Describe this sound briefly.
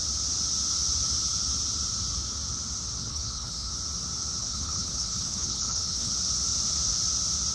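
A dense chorus of Brood X periodical cicadas.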